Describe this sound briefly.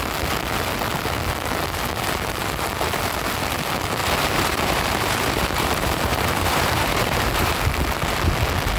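Heavy rain pouring steadily, a dense even hiss.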